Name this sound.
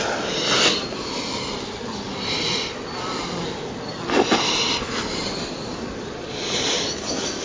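breathing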